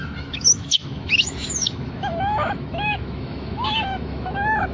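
Infant long-tailed macaque crying: two shrill screams that sweep up and down about a second in, then a run of short, arched whimpering coos, about one every half second.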